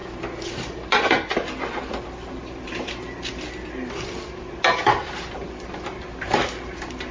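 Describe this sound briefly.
A metal spoon stirring caramel-coated popcorn in a roasting pan.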